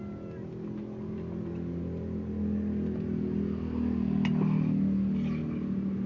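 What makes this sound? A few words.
vehicle engine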